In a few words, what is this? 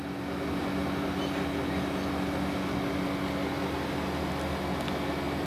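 hum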